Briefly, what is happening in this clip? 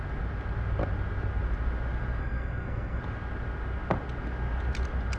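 Light handling sounds of a plastic masonry flashing panel over a steady low room hum.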